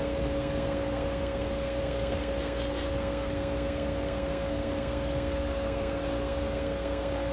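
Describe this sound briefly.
A steady, unchanging hum of two constant tones over faint hiss and low rumble.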